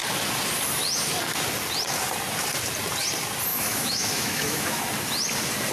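A bird repeating a short, high, rising chirp about once a second, faint against background hiss, with a couple of higher notes and a few light clicks.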